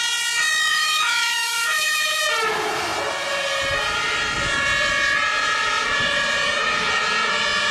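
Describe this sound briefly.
German two-tone emergency sirens (Martinshorn) on fire service vehicles responding under blue lights, with traffic and engine noise underneath.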